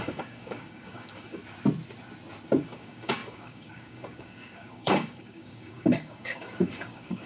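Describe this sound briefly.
Irregular thuds of a rubber playground ball bouncing on a carpeted floor, mixed with footsteps.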